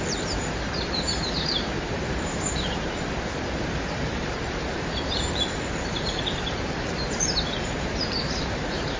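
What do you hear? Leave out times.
Steady rush of river water flowing over stones, with small birds chirping and calling on and off throughout.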